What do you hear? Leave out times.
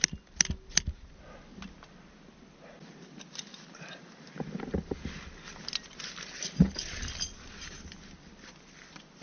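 Climbing gear at work on a mixed rock-and-ice route: ice axe picks and crampon points tapping and scraping on rock and ice, with metal hardware on the harness clinking.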